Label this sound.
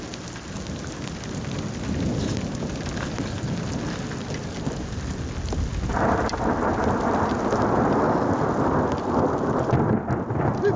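thunder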